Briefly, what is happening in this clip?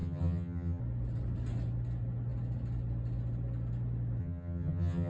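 A car's engine and tyre noise, heard from inside the car while it drives at a steady pace: a loud, even low hum with road rumble. A few short knocks from bumps in the road are scattered through it.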